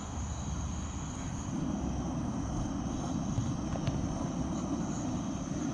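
Propane canister-top camp burner running under a cast-iron skillet: a steady low rushing flame sound with a thin high hiss, growing a little stronger about two seconds in.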